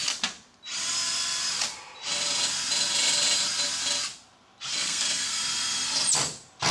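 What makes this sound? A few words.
power drill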